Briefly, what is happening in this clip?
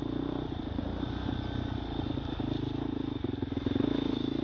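Dirt bike engine running as the bike is ridden along a rough grassy trail.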